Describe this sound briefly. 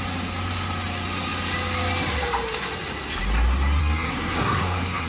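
Heavy diesel construction machinery running steadily with a deep engine hum.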